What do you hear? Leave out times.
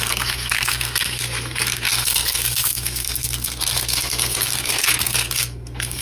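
Clear plastic cover film on a diamond painting canvas crinkling and rustling unevenly as hands smooth and rub across it.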